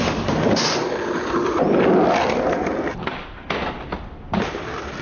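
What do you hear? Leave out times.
Skateboard wheels rolling hard over concrete, with board clatter and scrapes, in several short stretches that change abruptly.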